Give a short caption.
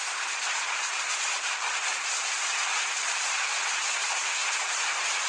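Hailstorm: hailstones hitting hard surfaces in a dense clatter.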